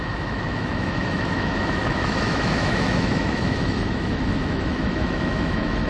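'Sound of Neptune' space-audio recording attributed to NASA's Voyager: a dense, steady low rumbling drone with a thin, steady high tone over it, growing a little louder and brighter about one and a half to two and a half seconds in.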